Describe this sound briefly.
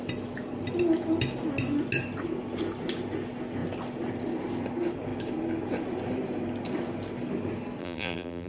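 Metal fork and knife clinking and scraping on a glass plate, with soft chewing between bites.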